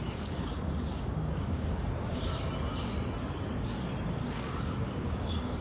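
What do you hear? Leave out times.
Outdoor ambience.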